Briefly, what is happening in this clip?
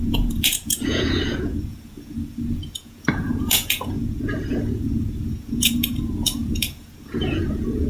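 Dry brown skin being scraped and picked off a dried avocado stone: faint, irregular scratches and clicks.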